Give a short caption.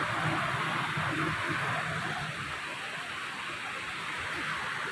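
Scattered knocks and rustles of footsteps and phone handling on a leaf-littered forest trail, with a few sharper knocks.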